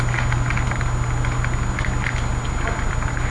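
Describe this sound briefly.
Laptop keyboard keys tapped in short irregular clicks, the keystrokes of scrolling down through terminal output, over a steady low hum.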